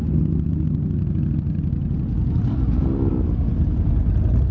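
A line of motorcycles, cruisers among them, rumbling past at low speed as they pull away one after another; engine notes swell and fade, with one standing out about three seconds in.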